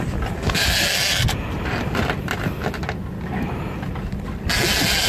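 Clothing rubbing and brushing over a phone's microphone in two rustling bursts, about a second in and again near the end, with faint scattered clicks between.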